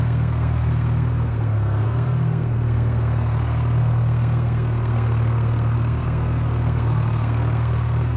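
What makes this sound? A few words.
tractor engine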